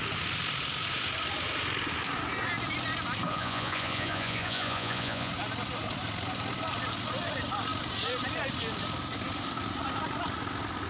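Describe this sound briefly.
Construction-site noise during a concrete roof-slab pour: a machine engine runs steadily under the voices of the many workers.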